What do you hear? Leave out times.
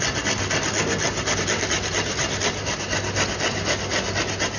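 Garlic being grated by hand on a grater.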